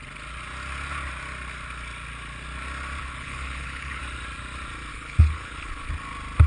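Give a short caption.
Off-road motorbike engine running and changing speed as it is ridden over rough ground, heard from a camera mounted on the rider's helmet, with low wind rumble. Several sharp low thumps stand out, the loudest two close together late on.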